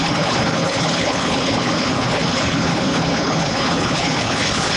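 Steady machinery noise with a low hum, unchanging throughout.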